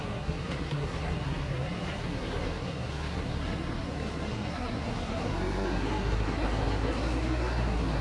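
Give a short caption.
Diesel engine of a Thaco Forland truck loaded with acacia logs, labouring as it climbs a steep dirt track.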